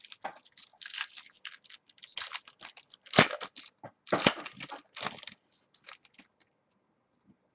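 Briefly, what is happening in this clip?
Baseball card pack wrapper crinkling and tearing as it is opened by hand.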